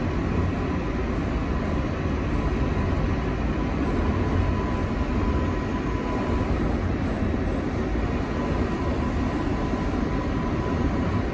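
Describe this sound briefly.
R142A subway train running through a tunnel, heard from inside the car: a steady rumble of wheels on rail.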